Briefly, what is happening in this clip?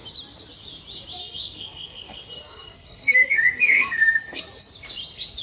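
Several small birds chirping and twittering, their calls overlapping almost without pause.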